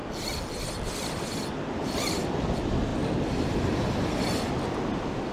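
Ocean surf surging and washing against rocks in a steady rush. A spinning reel being wound adds a few short bursts over it.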